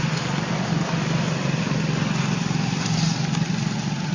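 A motor engine running steadily with a low drone, with a few faint ticks over it.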